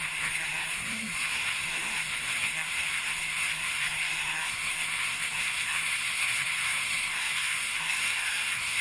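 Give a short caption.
Porsche Carrera S's flat-six engine at track speed, heard under a steady rush of wind on the microphone and road noise, with the engine pitch rising slightly a couple of times.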